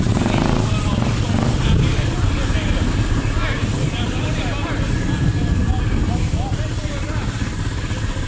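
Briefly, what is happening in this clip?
Suzuki ATV engine running steadily as the quad wades through deep, muddy water.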